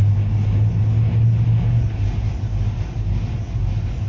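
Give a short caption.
Blackpool tram running along its track, heard from on board.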